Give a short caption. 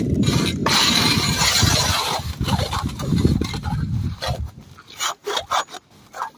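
Ryobi cordless drill spinning a 4-inch ice auger down through pond ice, a crunching, scraping grind in several runs with short pauses between them.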